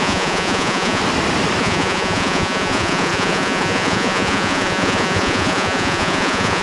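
Steady rush of a mountain stream cascading over rocks in a gorge, an even hiss that does not change. It cuts out completely for a moment near the end.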